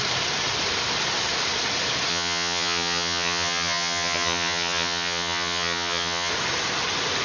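Steady, even hiss with no distinct events or changes.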